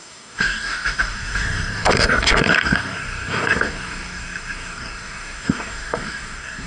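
Mazda car's engine being started with the key. A steady high whine comes on about half a second in, the engine cranks and catches with a loud burst about two seconds in, then settles to a steady idle at about 640 rpm.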